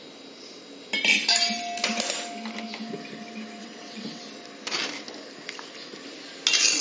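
Stainless-steel spoon and ladle clinking and scraping against a hammered metal kadhai while stirring simmering usal: about five sharp metallic clinks, the first leaving a ringing note for a few seconds.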